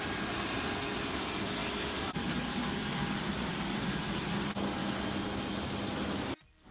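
Jet airliners at stands on an airport apron: a steady turbine whine over a low rumble. The sound changes abruptly twice where short shots are joined, and drops out briefly near the end.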